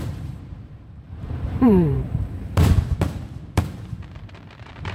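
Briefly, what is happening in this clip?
Fireworks and firecrackers going off: a run of sharp bangs.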